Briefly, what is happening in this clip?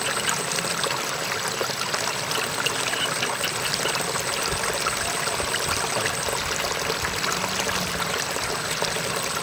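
Steady trickle of water running in a small ditch.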